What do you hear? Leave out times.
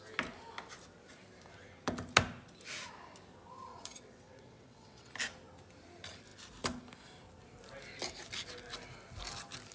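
Steel knife and carving fork knocking and scraping on a wooden cutting board as a grilled T-bone steak is carved. There are a few scattered knocks.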